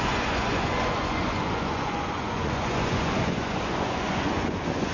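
Steady traffic noise as a single-deck bus drives past close by on a wet street, its tyres hissing on the wet road, with wind rumbling on the microphone.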